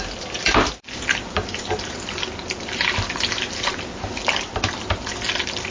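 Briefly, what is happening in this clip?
Cooked udon noodles being tipped into a glass bowl and tossed in chili sauce with wooden chopsticks: wet squishing of the noodles with light clicks of utensils against the glass.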